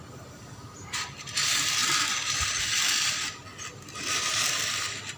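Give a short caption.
Thin clear plastic food tray crackling in about four bursts as a hand grips and moves it.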